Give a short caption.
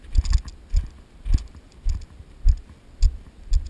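A hiker's walking footsteps on dry grass and patchy snow.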